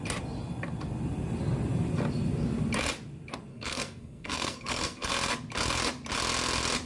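Cordless impact wrench on a scooter's rear axle nut, hammering in short bursts that start about three seconds in and grow longer toward the end.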